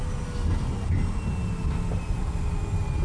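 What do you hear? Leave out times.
Cabin running sound of a Toyama Chiho Railway 10020-series electric train, ex-Eidan 3000-series running gear, slowing down: a whine falls steadily in pitch over the rolling rumble.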